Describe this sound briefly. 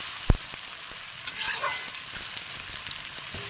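Freshly added chopped onions, green chillies and whole spices sizzling in hot oil in a metal kadai, stirred with a metal spoon that scrapes and clinks against the pan.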